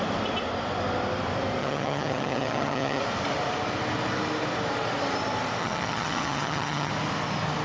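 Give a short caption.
Giant mining haul trucks running on a haul road, a loud, steady diesel engine drone.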